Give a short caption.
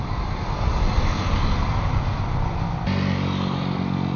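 Loud engine noise that swells and fades in waves, with a deep hum that changes pitch.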